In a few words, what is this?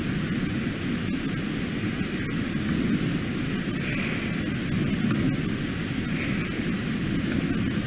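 background noise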